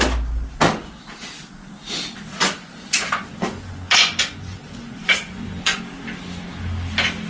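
Irregular sharp clicks and knocks of metal parts being handled on a bicycle clamped in a repair stand, about a dozen in all, with the loudest right at the start.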